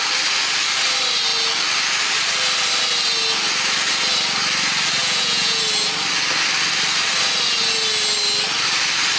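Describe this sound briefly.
Angle grinder with a sanding pad sanding a wooden knife handle, its motor tone dipping in pitch again and again as the pad bears on the wood.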